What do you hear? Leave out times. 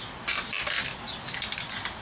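Intermittent metallic clinks, clicks and rattles of hand tools and parts being handled on a motorcycle engine, in scattered clusters.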